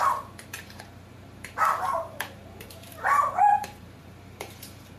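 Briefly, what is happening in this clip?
A dog barking again and again.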